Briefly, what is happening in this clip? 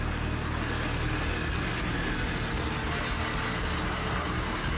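Sport motorcycle engine running as the bike is ridden along the road.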